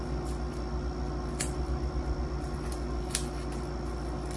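Scissors snipping at a small boxed package, a few short sharp snips and clicks, the two loudest about a second and a half and three and a half seconds in, over a steady low hum.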